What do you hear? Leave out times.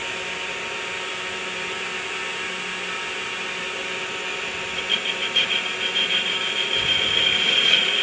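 WM210V benchtop metal lathe running with its chuck spinning an aluminium-alloy sewing-machine pulley.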